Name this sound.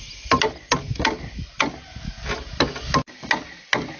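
wood chopping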